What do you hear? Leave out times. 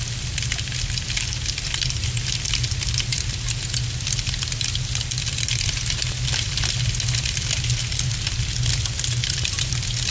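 Wood fire crackling in a fireplace: many small, quick pops over a steady low rumble.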